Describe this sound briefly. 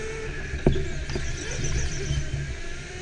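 Go-kart motor whining under the driver, its pitch rising and falling as the kart speeds up and slows through the corners, with a few sharp knocks and rattles from the kart.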